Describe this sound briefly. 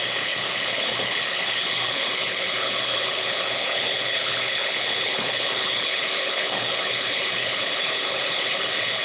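Electric hand mixer switched on and running steadily at one speed, a loud motor whine with its beaters whirring in a plastic bowl.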